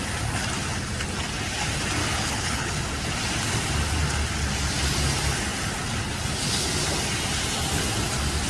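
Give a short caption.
Steady low rumble of idling engines with water lapping, and wind buffeting the microphone in a few short gusts.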